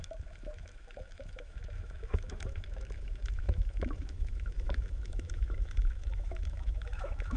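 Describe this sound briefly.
Underwater sound heard through a GoPro's waterproof housing: a muffled low rumble of moving water.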